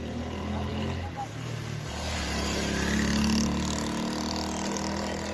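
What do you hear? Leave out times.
Busy street ambience of crowd chatter and footsteps.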